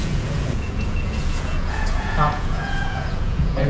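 A rooster crowing once: one long call that starts about a second in and lasts about two seconds, over a steady low background hum.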